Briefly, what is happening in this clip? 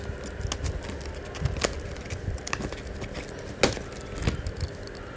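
A cardboard-wrapped package being handled and cut open with a utility knife: irregular sharp clicks, taps and scraping of cardboard and packing tape.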